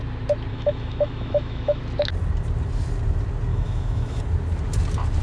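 A Hyundai car's parking sensor beeping: short even beeps at one pitch, about three a second, stopping about two seconds in. After that a low steady rumble is heard inside the car's cabin.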